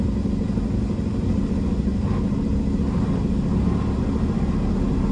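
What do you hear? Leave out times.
Peterbilt semi truck's diesel engine running steadily.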